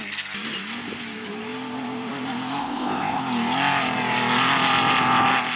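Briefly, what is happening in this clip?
Off-road race car engines revving hard, their pitch rising and falling with the throttle.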